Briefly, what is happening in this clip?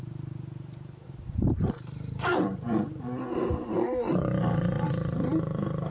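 Lions growling while mating.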